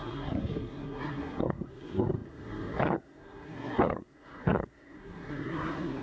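About five short puffs of air buffeting the microphone, spread over a few seconds, over a steady low hum.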